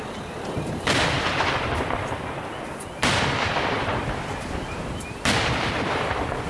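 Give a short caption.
Aerial firework shells bursting overhead.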